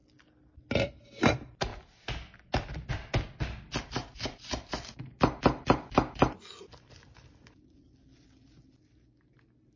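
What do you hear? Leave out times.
Kitchen prep sounds: a spoon scooping thick Korean chilli paste (gochujang) from a tub, a few clicks.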